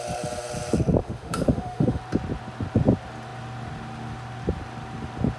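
1970s Hoover desk fan running on high: a steady motor hum, broken by irregular knocks and clicks. The owner says it has been oiled but doesn't sound like it.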